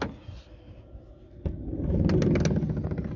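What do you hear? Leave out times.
Campervan side door being opened: two sharp clicks of the handle and latch.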